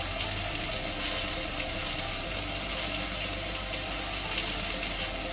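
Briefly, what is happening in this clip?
Entrecôte steak frying in a non-stick pan on a gas hob: a steady sizzle with faint crackles.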